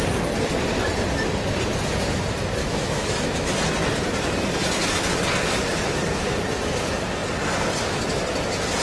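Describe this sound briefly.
Covered hopper cars of a freight grain train rolling past at close range: a steady rumble of steel wheels on rail with wheel clatter.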